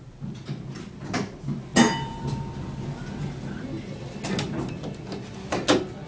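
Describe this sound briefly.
Elevator car running with a low steady hum, broken by irregular metallic clunks and rattles.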